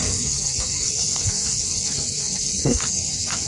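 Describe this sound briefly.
A steady high-pitched insect chorus, with a few short faint crunches of a kitten chewing dry cat food.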